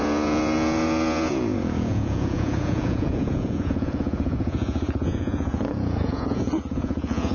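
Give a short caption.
Suzuki DR-Z400E dirt bike's single-cylinder four-stroke engine running while being ridden, its revs rising and falling with the throttle.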